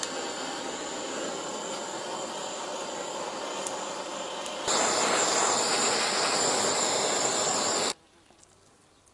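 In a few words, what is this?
hiss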